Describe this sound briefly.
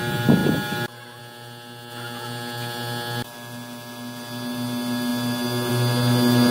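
Steady electrical hum with many even overtones, changing level abruptly several times at edit cuts, with a few short hisses from an air spray gun as it sprays finish onto a wooden chair.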